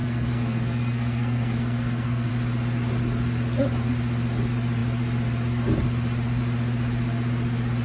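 A steady low machine hum runs evenly, with two faint brief sounds about three and five and a half seconds in.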